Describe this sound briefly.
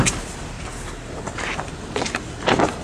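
A door being opened and let swing shut.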